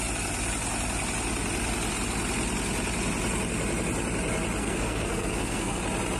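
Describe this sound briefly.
Swaraj 724 XM Orchard tractor's two-cylinder diesel engine running at a steady speed, driving a belt-driven multicrop thresher whose spinning drum and blower add a steady whirring hum.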